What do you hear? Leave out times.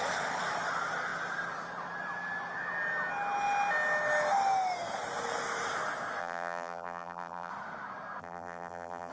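Police car sirens wailing, several at once, with swells of vehicle noise as the cars pass.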